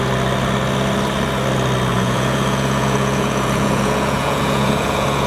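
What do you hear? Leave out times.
Kubota M6040SU tractor's diesel engine running steadily as the tractor ploughs a muddy rice paddy.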